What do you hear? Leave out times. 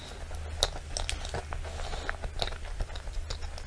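Close-miked eating of soft cream cake topped with chocolate cookie crumbs from a spoon.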